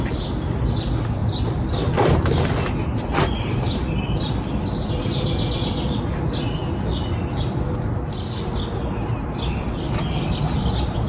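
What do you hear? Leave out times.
Outdoor background with birds chirping, broken by scattered sharp knocks and rustles as plastic nursery pots and plants are handled and set down during planting.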